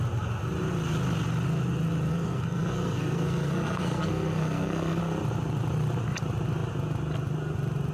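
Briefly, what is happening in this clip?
A steady low motor rumble, with a few short clicks and brief rustling noises.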